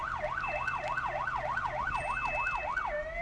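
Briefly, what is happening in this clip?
Emergency-vehicle siren cycling through its modes: an alternating hi-lo two-tone.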